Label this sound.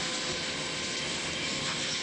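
shop vacuum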